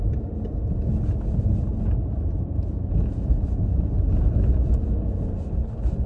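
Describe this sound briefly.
A car driving along: steady low rumble of engine and road noise.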